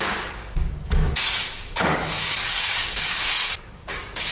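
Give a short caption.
Broom sweeping a dusty concrete floor: a series of scratchy swishing strokes with short gaps.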